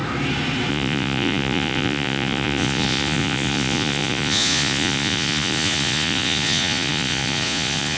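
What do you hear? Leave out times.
Two vacuum units of a radial arm saw's dust collection switch on and run with a steady hum.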